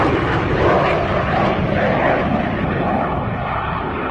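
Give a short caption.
Saab JAS 39 Gripen fighter jet flying past.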